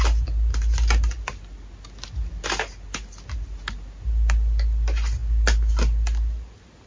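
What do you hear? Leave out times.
Irregular light clicks and taps of photo cards and their plastic packaging being handled and sorted.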